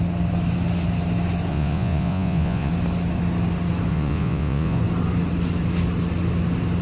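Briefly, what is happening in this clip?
Steady low machine hum with a constant drone, holding an even level throughout.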